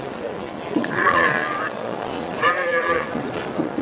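A roped calf bawling twice, in two short wavering calls about a second and a half apart.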